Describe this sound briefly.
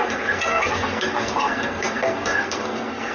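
A metal knife clicking and scraping against a ceramic plate as meringue is spread over a cake, with short animal calls in the background.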